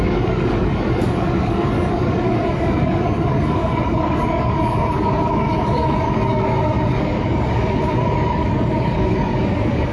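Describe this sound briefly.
Inside a Bombardier Movia C951 metro car while it runs between stations: a steady, loud rumble of wheels and car body, with a faint whine from the traction motors that slowly drifts in pitch.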